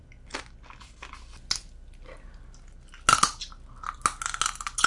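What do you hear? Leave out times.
Close-miked eating of soy-sauce-marinated horsehair crab: its thin shell crunching and cracking between the teeth, with chewing, in irregular bursts.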